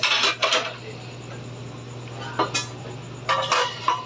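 Metal kitchenware clattering: an aluminium wok lid and a metal ladle clink against each other and the pan. There are two quick clatters in the first second, a single clink a little before 3 seconds, and a cluster of clinks near the end as the lid is set on the wok.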